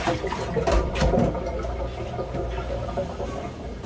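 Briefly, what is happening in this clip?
Work at a kitchen sink: water splashing and dishes and bowls clinking and knocking at irregular intervals, over a faint steady hum.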